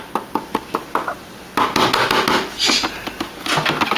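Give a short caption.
Small magnets clicking and tapping against a metal surface as a cat bats at them, in irregular clusters of sharp clicks with short pauses between.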